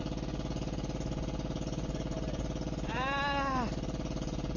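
A boat's engine running steadily with a fast, even knocking beat. About three seconds in, a short voice call sounds over it.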